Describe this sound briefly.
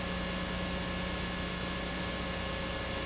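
Steady electrical hum with a layer of hiss, several fixed tones holding unchanged, typical of the background noise of an analog home-video recording.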